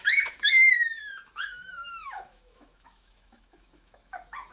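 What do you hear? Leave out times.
Podenco orito español puppies, just under a month old, whining and yelping.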